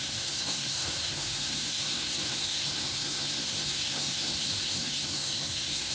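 Steady sizzling hiss of onions, tomatoes and shredded boiled beef frying in oil in a frying pan.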